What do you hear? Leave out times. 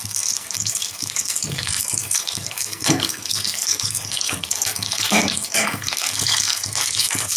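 Bread rolls deep-frying in hot oil: a steady sizzle with many small crackling pops.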